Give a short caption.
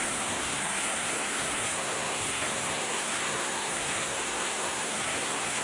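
Steady rush of wind past a camera mounted under a light aircraft's wing in flight. It is an even, unbroken hiss, strongest in the high register, with no distinct engine note standing out.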